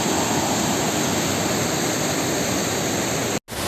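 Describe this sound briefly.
Fast mountain stream swollen with high water, rushing white over boulders: a steady, full rushing noise.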